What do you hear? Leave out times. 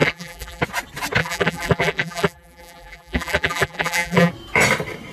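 Kitchen knife slicing raw chicken breast into strips on a wooden chopping board: quick cuts with the blade tapping the board, in two runs with a short pause between.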